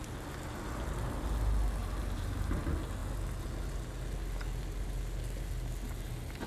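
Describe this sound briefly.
Pork riblets sizzling steadily on a Brentwood electric tabletop grill.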